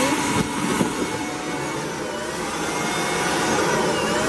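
Electric balloon inflator running steadily, blowing air through a drinking straw into a foil balloon: a loud, even blower hiss with a motor whine that wavers slightly in pitch.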